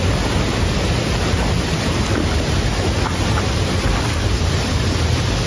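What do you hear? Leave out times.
Waterfall rushing: a loud, steady wash of falling water with no breaks.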